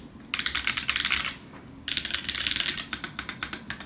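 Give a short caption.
Mechanical keyboard built with Moyu switches, Zeal stabilisers and an aluminium plate, being typed on steadily.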